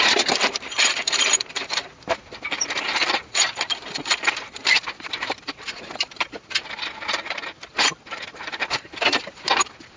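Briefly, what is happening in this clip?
Metal hand tools and loose engine parts clinking, scraping and jangling: scattered irregular clicks and knocks.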